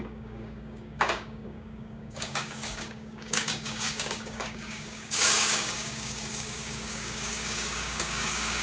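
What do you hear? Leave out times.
Plastic containers and jars being handled and set down on a shelf, giving scattered light clicks and knocks.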